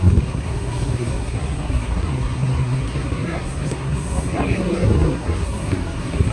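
Steady low outdoor rumble, with a person's voice talking indistinctly in the background about four seconds in.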